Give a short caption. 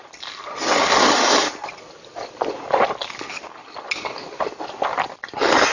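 A person eating close to the microphone: wet chewing of ramyeon noodles and rice, broken by a few loud slurps.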